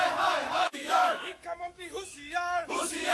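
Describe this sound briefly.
A crowd of men shouting protest slogans together in loud, repeated chants.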